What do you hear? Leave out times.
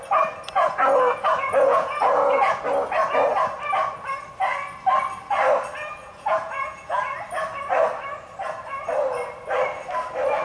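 A pack of beagles baying in short, overlapping barks as they run a rabbit's track through brush.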